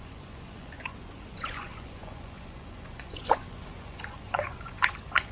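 Small splashes and drips of river water as hands dip into the shallows: a few soft ones early on, then a cluster of sharper splashes in the last two seconds, the loudest about two-thirds of the way in.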